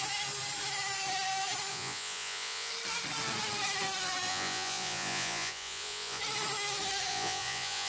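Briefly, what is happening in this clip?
Flexible-shaft rotary tool with a sanding disc whining steadily as it sands a wood carving, its pitch wavering slightly as the disc is pressed into the wood.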